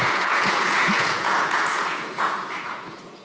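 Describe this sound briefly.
Audience applauding, many hands clapping at once.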